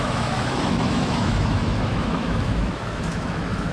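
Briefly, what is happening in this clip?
Steady rain falling on pavement.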